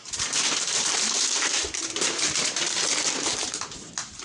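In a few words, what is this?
plastic bag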